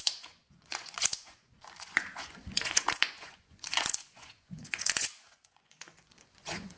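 Crunchy slime packed with foam beads being squeezed and pressed by hand, giving short crunching, crackling bursts about once a second.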